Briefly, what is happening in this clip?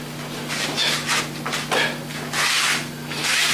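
Sharp exhalations and the swish and snap of a karate uniform as the techniques of a kata are thrown, in a string of short hissy breaths.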